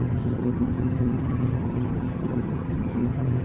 vent of an underground tank for the park water fountain
22 February 2010, 14:29